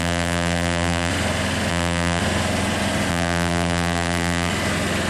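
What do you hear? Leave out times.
Sewer jetter's 20 hp engine-driven high-pressure pump running steadily, working at about 170 bar, with the constant hiss of water jetting from the cleaning nozzle through a pipe.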